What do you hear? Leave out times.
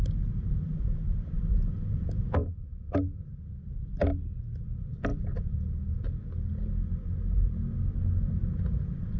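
Steady low underwater rumble of a river's flowing water heard through a submerged camera.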